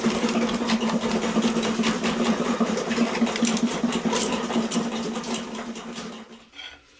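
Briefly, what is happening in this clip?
Electric drain-cleaning machine running with its cable spinning inside the sewer line.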